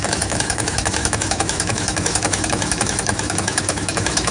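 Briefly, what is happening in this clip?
Wire whisk beating gram-flour batter in a stainless steel bowl.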